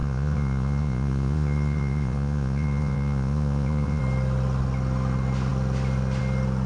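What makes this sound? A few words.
scissor lift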